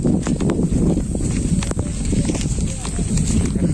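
Wind rumbling on the microphone while someone walks along a paved road, with irregular footstep taps.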